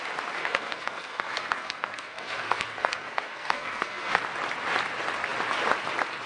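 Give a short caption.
A crowd applauding, many hands clapping together in a steady, dense patter.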